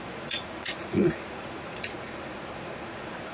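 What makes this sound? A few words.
room tone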